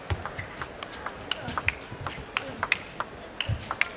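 Table tennis rally: the ball clicks sharply off the rackets and the table in quick, uneven succession, starting about a third of a second in, with a few low thuds among the clicks.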